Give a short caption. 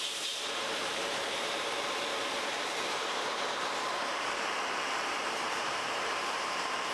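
Citizen L-20VIII Swiss-type CNC lathe running a production cycle on small metal parts: a steady machine hum with the hiss of coolant spray and cutting.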